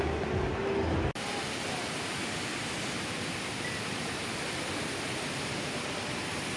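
About a second in, indoor mall background cuts off to a steady, even rush of splashing fountain water.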